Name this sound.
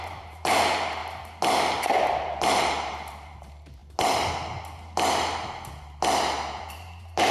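airsoft pistol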